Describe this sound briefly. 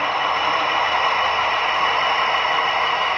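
HO scale model diesel locomotives running slowly along the track: a steady mechanical running sound with several held tones, unchanging in level.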